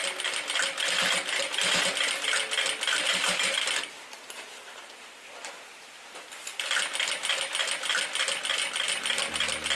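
Industrial straight-stitch sewing machine stitching bias binding onto a fabric pouch in two fast runs of about four seconds each, with a pause of about three seconds between them.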